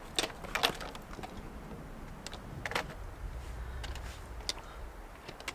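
Scattered, irregular clicks and taps of trekking-pole tips and hiking boots striking rock on a rocky mountain trail, over a faint quiet background.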